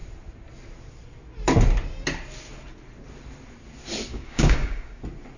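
Interior doors being shut: two loud thumps about three seconds apart, the first about one and a half seconds in, each with a smaller knock close by.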